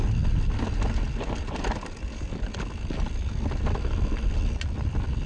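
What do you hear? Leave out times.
Mountain bike ridden fast down a dirt forest singletrack: tyre rumble and wind noise on the microphone, with irregular rattling knocks from the bike over bumps.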